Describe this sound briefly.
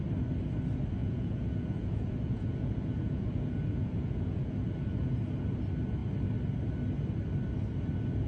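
Airliner cabin noise heard from a window seat in flight: the steady low rumble and rush of the engines and airflow, with faint steady whining tones.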